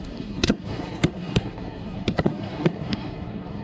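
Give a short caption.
Fireworks display going off.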